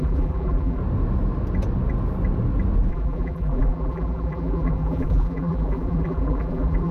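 Low, steady rumble of a car's engine and running gear heard inside the cabin as it creeps forward in slow traffic. From about one and a half seconds in, a light regular ticking about three times a second, the car's turn-signal indicator.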